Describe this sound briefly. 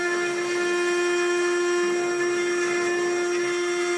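CNC router spindle running with a steady high whine while its bit engraves into MDF. The sound dips briefly.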